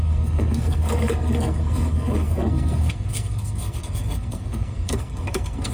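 Aluminium foil tape crackling and being tapped down by hand, over a low steady engine hum that drops away about two and a half seconds in.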